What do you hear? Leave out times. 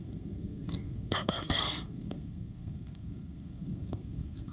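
A person whispering close to the microphone in three short bursts, with small mouth clicks, over a steady low background noise.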